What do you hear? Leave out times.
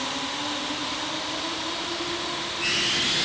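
Boeing B-52 Stratofortress's jet engines whining at high pitch, spooling up and sliding in pitch across several cut-together clips.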